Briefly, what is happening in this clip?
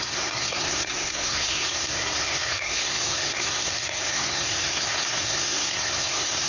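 Chopped onion sizzling in hot sunflower oil in a frying pan.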